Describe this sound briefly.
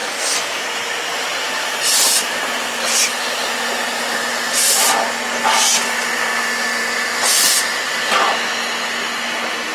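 Three-cylinder DB class 01.10 steam locomotive 01 1075 moving at walking pace, with a steady hiss of escaping steam.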